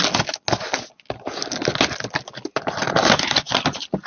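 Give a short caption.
Wrappers of 2020 Bowman baseball card packs being torn open and crinkled, with the cards flicked through by hand, in repeated rustling bursts.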